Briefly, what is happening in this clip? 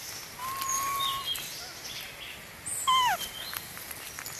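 Baby long-tailed macaque giving thin, whistle-like coo calls.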